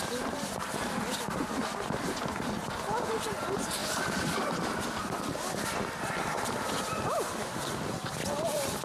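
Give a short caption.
Footsteps crunching on a packed snow trail, with indistinct voices of people around.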